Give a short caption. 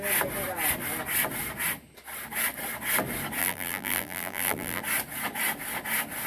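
Handsaw cutting through a wooden roof rafter, in quick, even back-and-forth strokes.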